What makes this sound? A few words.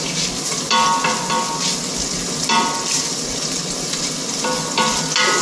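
frying bacon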